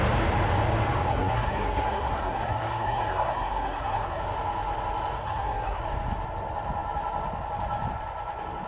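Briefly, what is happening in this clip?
A train passing at speed.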